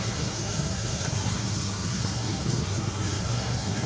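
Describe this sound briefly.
Steady low outdoor rumble with a few brief sharp clicks.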